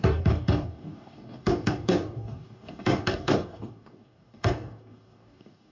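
Heavy pounding on a door in three quick bursts of about three blows each, then one last blow about four seconds in, echoing in the hall. This is the staged sound of the police breaking in on the hiding place.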